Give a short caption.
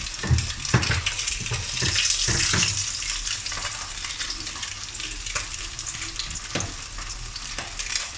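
Threadfin fish fillet frying in shallow oil in a wok.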